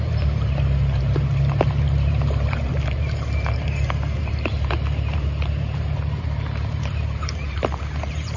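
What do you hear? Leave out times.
Rain falling on a creek, with scattered sharp raindrop ticks close to the microphone over a steady low rumble.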